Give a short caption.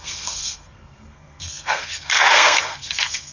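Paper notebook being handled: a page turned and the notebook shifted, with paper rustling and sliding in three bursts.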